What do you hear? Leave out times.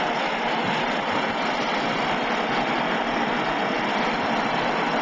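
Handheld gas torch flame burning with a steady hiss, heating fluxed copper elbow joints for sweat-soldering.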